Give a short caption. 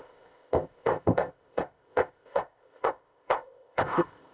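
Nails being hammered into wooden planks.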